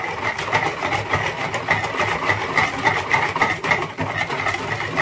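Wire whisk beating a liquid cocoa mixture in a plastic bowl: a quick, steady rhythm of clicking, scraping strokes. The cocoa powder is being whisked into the cold liquid to dissolve it without lumps.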